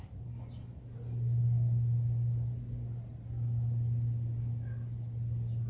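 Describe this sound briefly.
A steady low motor hum that swells and dips in level.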